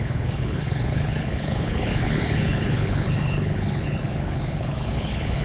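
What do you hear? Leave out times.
City street traffic heard from a moving cyclo: a steady low rumble of motorbikes and cars.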